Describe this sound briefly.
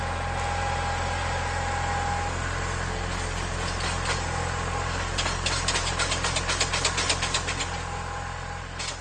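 Kubota L3901 compact tractor's diesel engine running steadily.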